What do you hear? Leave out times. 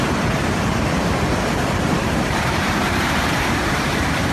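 Steady rushing noise of wind and floodwater on a phone microphone.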